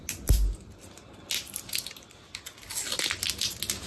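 Handling noise from batteries and plastic packaging: crinkling and light clicks, with one sharp thump about half a second in and a quick run of clicks near the end.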